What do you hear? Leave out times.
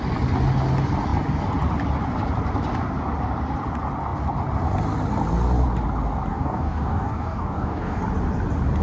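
Street traffic.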